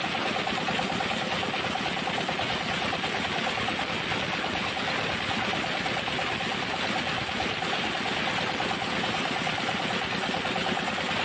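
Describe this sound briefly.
Bandsaw mill running steadily as its blade rips lengthwise through a coconut-wood plank, a continuous machine drone under the hiss of the cut.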